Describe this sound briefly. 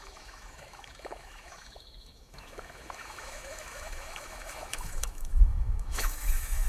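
River water trickling and lapping softly around a kayak, with faint scattered drips.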